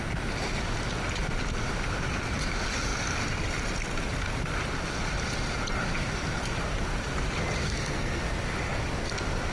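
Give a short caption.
Kayak paddle strokes and choppy water splashing and sloshing against the hull, with wind rumbling on the microphone.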